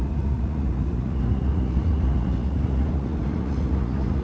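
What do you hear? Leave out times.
R160B subway train with Siemens propulsion pulling out of an elevated station: a steady low rumble of wheels on rail and running gear.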